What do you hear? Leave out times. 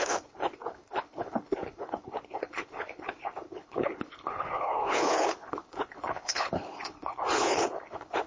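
Mouth sounds of eating cold raw-seafood soup with somen noodles: steady wet chewing with many short smacks, broken by noodle slurps.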